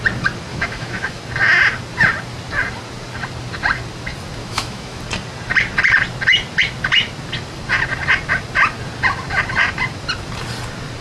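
Felt-tip marker squeaking on glossy cardstock as it is worked over the paper in short strokes: clusters of quick, light squeaks with pauses between, and a short break near the end before the squeaking resumes.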